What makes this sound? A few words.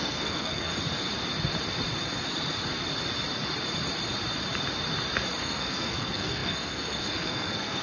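insects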